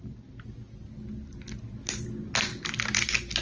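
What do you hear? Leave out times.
Peeling the lid off a small plastic dipping-sauce cup of honey mustard.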